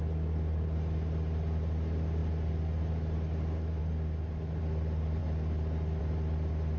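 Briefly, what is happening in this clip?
Cessna 172's piston engine and propeller heard from inside the cabin.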